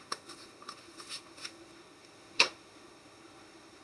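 Light clicks and scrapes of a small screw-top paint jar being handled and its lid twisted, with one sharp click about two and a half seconds in.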